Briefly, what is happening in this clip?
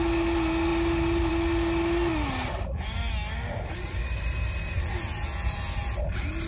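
Huina RC excavator's electric motors whining in a series of separate movements. Each whine rises in pitch as it starts and drops away as it stops.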